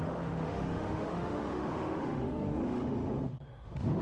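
Supercharged alcohol-burning 8.2-litre Chevy V8 held at high revs through a burnout, rear tyres spinning. The sound is steady until it drops away suddenly about three and a half seconds in.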